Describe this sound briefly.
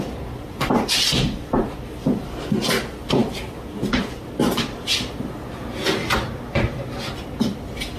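Metal baking tray and oven rack clattering and scraping as the tray is worked out of a hot wall oven one-handed.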